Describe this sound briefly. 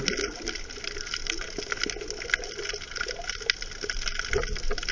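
Muffled, uneven water noise recorded underwater through a camera's waterproof housing, over a steady high hiss.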